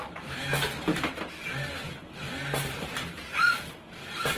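Industrial robot arm of a waste-sorting robot moving, its motors whirring in short spurts that start and stop about once a second, with scattered clicks and a brief rising whine near the end.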